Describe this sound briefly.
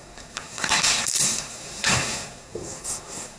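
Marker pen writing on a whiteboard: a few bursts of short scratchy strokes and taps as characters are written, with a gap of near quiet between them.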